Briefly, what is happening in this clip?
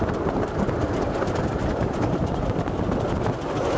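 Miniature railway passenger train running along the track, heard from the side of a moving coach: a steady rumble of wheels on rail with fine, rapid clicking.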